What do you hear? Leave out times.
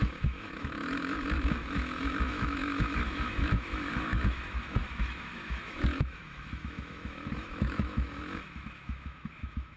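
Suzuki RM-Z450 four-stroke single-cylinder motocross bike ridden hard, the engine revving up and falling off again and again through gears and corners. Dense low thumps and buffeting on the helmet-mounted camera run under it.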